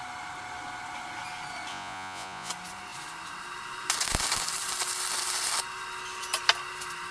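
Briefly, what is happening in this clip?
Steel bar and drill bit handled at a metal bench vise.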